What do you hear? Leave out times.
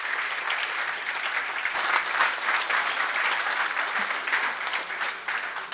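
Audience applauding.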